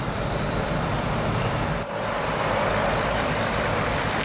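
Background road traffic: the steady noise of a passing motor vehicle, with a faint high whine that rises slowly in pitch.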